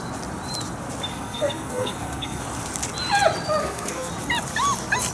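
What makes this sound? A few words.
puppy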